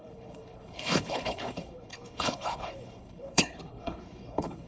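Chef's knife slicing through a rolled bundle of leafy greens on a wooden cutting board: irregular scraping cuts and knocks of the blade on the board, the sharpest knock about three seconds in.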